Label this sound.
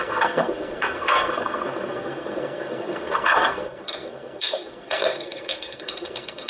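jar and spoon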